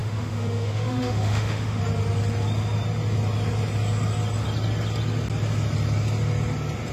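Excavator's diesel engine running steadily under load as its bucket digs into and lifts a clump of tree roots and soil, with a knock right at the start.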